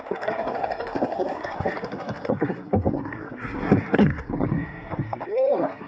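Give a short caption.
Water splashing and sloshing, with many irregular knocks and clicks.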